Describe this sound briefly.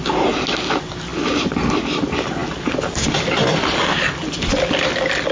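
A person biting into and chewing a Big Mac: close, wet mouth sounds with small irregular crackles.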